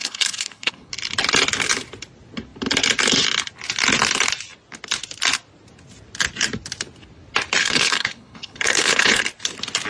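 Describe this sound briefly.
Crunchy slime squeezed and pressed by hand, crackling and popping.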